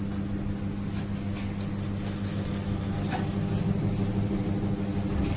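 Steady electric hum from a small motor running, with a few faint light rustles over it.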